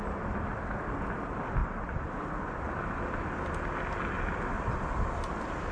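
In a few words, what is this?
outdoor ambience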